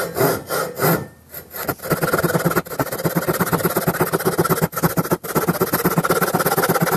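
Two-sided Japanese pull saw (DeWalt) resawing a pine 1x4 along its length. A few slow strokes start the cut, then about one and a half seconds in it settles into a fast, even rhythm of short strokes.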